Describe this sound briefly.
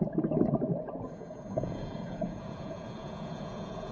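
Scuba diver's breathing through a regulator, heard underwater.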